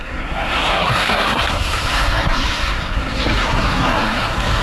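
Rushing, splashing river water around a kayak in a small rapid, with wind buffeting the microphone; the splashing is loudest about a second in.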